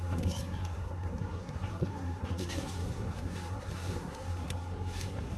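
Steady hum of a fishing boat's running machinery: a constant low drone with a thin steady whine above it. A few light clicks sound on deck.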